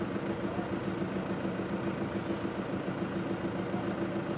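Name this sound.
truck engine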